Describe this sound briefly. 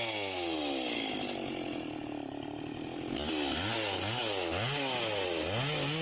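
Two-stroke chainsaw cutting through a tree trunk, the engine pitch rising and sagging as the chain works in the wood.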